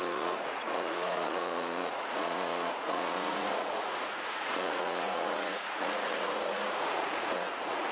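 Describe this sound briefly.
Dirt bike engine ridden hard on a dirt track: its pitch climbs and drops again and again as the throttle is opened and closed.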